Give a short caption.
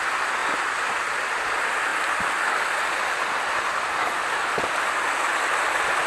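Waterfall water rushing in a steady hiss, with a few faint knocks scattered through it.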